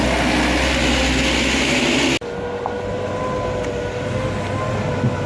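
Vehicle engines running in stalled traffic: a loud rumbling engine noise that cuts off abruptly about two seconds in. It gives way to a quieter engine running with a steady whine.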